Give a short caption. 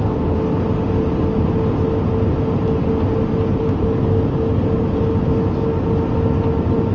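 Steady in-cabin noise of an Airbus A320 on approach: the hum of its IAE V2500 turbofan engines and the rush of air past the fuselage.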